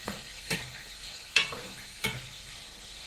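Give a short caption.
Chayote soup with coconut cream simmering in a wok on a gas burner, a steady bubbling hiss.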